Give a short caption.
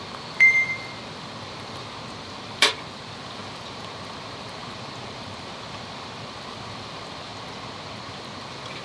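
A steady background hum with a few sharp knocks and clinks.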